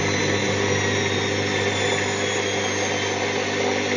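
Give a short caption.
Whirlpool AWO12963S front-loading washing machine spinning its drum.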